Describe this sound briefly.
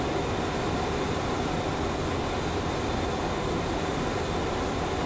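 Steady rumble and rush of airflow and engines on a Boeing 737-800 flight deck in flight.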